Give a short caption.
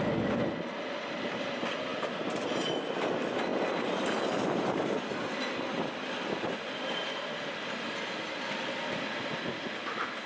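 San Francisco cable car on the California Street line running on its track, with rattling and clatter from the rails and cable slot.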